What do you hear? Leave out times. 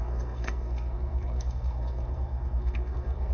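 Prairie dogs chewing and crunching on nuts.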